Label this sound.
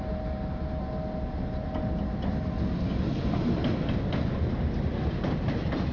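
train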